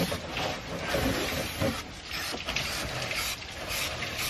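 Aerosol can of spray adhesive hissing as it is sprayed onto a van's bare metal panel, coming and going as the spray is worked along.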